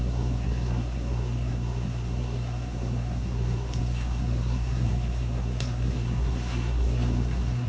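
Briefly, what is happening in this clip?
A steady low mechanical hum with a few faint light clicks.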